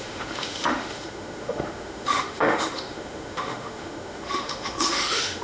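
A glass mason jar holding a cold drink with ice is picked up and drunk from: scattered light clinks and knocks of glass and ice, with drinking sounds near the end.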